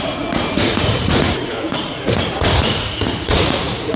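Bare feet landing in a quick, even rhythm on rubber gym mats during cardio hopping, a sharp slap about twice a second.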